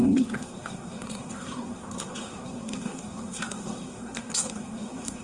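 Eating sounds: soft chewing and a few small clicks and smacks while roast chicken is pulled apart by a gloved hand, after a short vocal sound at the very start.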